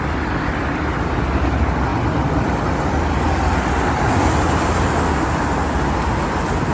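Steady city street traffic: cars, a pickup truck and a van driving past close by, engine and tyre noise on asphalt, a little louder about four seconds in.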